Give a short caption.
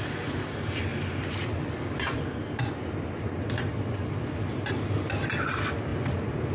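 Metal spoon stirring and turning chicken pieces with garlic and onion in a nonstick wok, the spoon clicking and scraping against the pan now and then over a steady sizzle.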